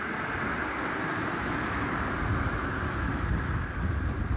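JR Kyushu 819 series battery electric train pulling away down the line, its running noise heard at a distance as a steady rush, with wind gusting on the microphone.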